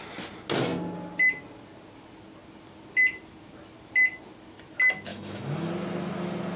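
Panasonic inverter microwave being started: a single clunk as the door shuts, then four short beeps from the keypad as the power buttons are pressed. The oven then starts up, its inverter hum rising briefly in pitch and settling into a steady drone, with a short burst of noise near the end as the light bulb inside flares.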